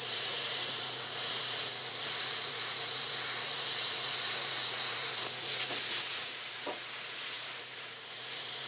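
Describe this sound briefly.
MIG welder arc hissing and crackling as a bead is run while welding a new pintle hitch onto a trailer drawbar.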